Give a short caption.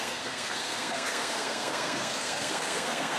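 Radio-controlled short-course trucks running on an indoor dirt track.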